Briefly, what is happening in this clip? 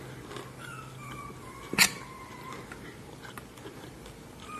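A sleeping, dreaming dog faintly whimpering: a series of thin, high whines that glide up and down.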